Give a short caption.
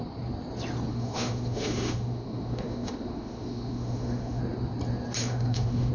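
Packing handling sounds.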